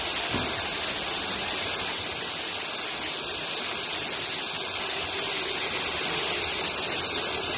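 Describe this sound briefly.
Adhesive medical tape slitting and rewinding machine running at speed, a loud steady noise without any clear tone.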